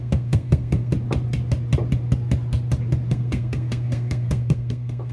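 Quick, even strokes of a knife-sharpening steel, about five a second, stopping about four and a half seconds in. A steady low hum runs underneath.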